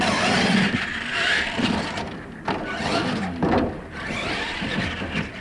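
Radio-controlled monster truck's electric motor whining and its tyres spraying dirt on a dirt course, with two sharp knocks about two and a half and three and a half seconds in as the truck tumbles onto its side.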